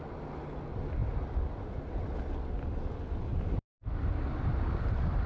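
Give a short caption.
A car engine pulling away and accelerating.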